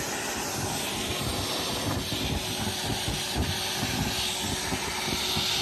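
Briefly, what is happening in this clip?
A few sharp knocks.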